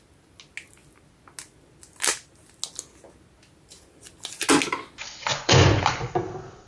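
MRE food pouches being handled and squeezed: scattered clicks and taps and one sharp snap, then a louder stretch of plastic-and-foil crinkling from about four and a half seconds in.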